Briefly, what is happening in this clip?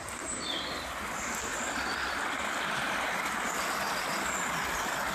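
Water rushing steadily over a small stone weir and through a stone-walled channel in a stream.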